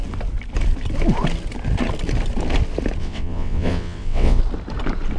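Mountain bike clattering and rattling over a rough trail, with many short knocks, over a steady low rumble of wind buffeting the camera microphone.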